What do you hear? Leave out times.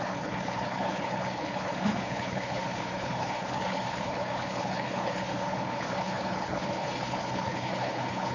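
Bobcat T190 compact track loader's diesel engine running steadily as it drags a heavy engine skid across the ground.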